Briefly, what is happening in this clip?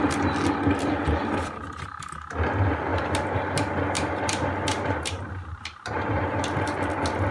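Small bucket-type washing machine running.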